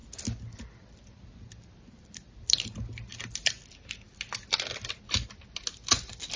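Fingernails picking and scratching at the stuck end of a roll of clear plastic decorative tape to lift it: a string of small, sharp clicks and crackles, most of them from about two and a half seconds in.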